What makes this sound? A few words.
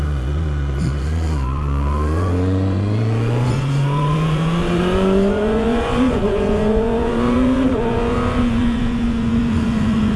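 motorcycle engine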